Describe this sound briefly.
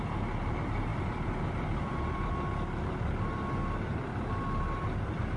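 Concrete mixer truck's engine running loudly and steadily.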